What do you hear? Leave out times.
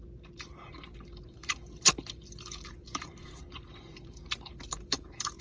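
Close-up mouth sounds of a man chewing curry chicken: irregular wet smacks and clicks, with a faint steady hum underneath.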